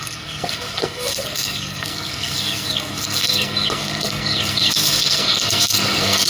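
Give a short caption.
Heavy broad-bladed knife chopping through a whole fish on a wooden chopping block.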